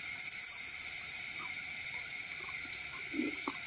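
Night insects, crickets, trilling in a steady chorus, with a higher-pitched trill swelling in bursts of about half a second to a second, several times.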